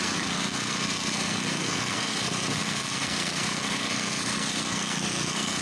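A steady low hum over a constant even hiss, like a machine running.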